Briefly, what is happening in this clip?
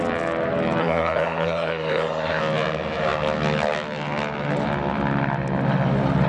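Three North American Harvard (T-6 Texan) trainers flying past in formation, their nine-cylinder Pratt & Whitney R-1340 Wasp radial engines and propellers droning steadily.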